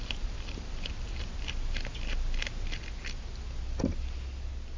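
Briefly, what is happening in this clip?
Light plastic clicks and taps from handling a plastic Transformers toy while fitting batteries into it.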